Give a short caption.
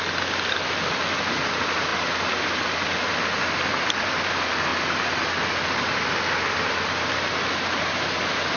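Steady, even rushing of churning water.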